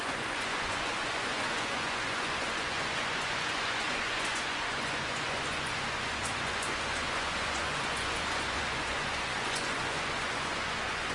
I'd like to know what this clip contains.
Soundscapes > Nature
Rain falling in an urban environment with faint traffic noise in the background.
urban, city, weather, wet, traffic, street, ambience, rain